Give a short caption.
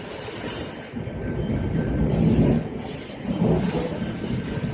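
Veneer production line machinery running: a continuous mechanical clatter and rumble.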